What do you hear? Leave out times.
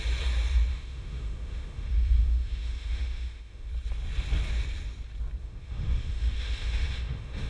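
Wind buffeting an action camera's microphone during a fast run down a groomed slope, a steady low rumble.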